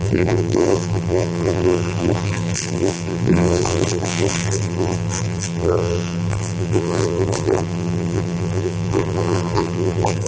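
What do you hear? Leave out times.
A person chewing fried chicken, with irregular small clicks and mouth noises as bits are picked off by hand and eaten, over a steady low hum.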